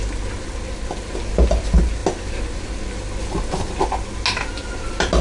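A few light clicks and knocks as a spoon and plastic spice jars are handled on a kitchen counter, scattered through the middle and end, over a faint low hum.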